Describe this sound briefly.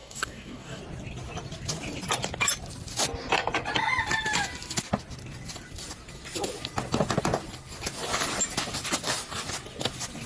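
Metal hand tools and wheel parts working on a Yamaha RX100's rear wheel.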